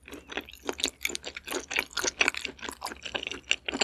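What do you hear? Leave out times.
Close-miked eating.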